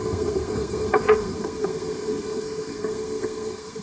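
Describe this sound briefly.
Underwater sound picked up through a camera housing while scuba diving.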